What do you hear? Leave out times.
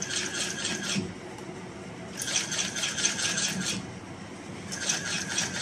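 HighTex 169 two-thread lockstitch side-wall sewing machine stitching a shoe's side seam in short runs.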